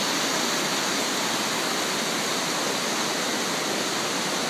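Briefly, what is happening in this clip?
The River Sid in flood, fast floodwater rushing over and around a small submerged footbridge: a steady, even rushing of water.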